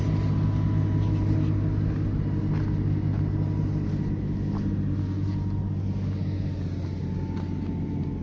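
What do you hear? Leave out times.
Drilling rig truck's engine running steadily, slowly fading as the truck drives away.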